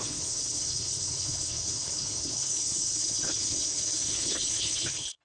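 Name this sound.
lathe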